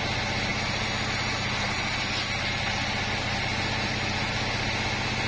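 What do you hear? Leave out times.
Sawmill band saw running with a steady drone and a thin high whine, ripping wadang timber planks fed through the blade.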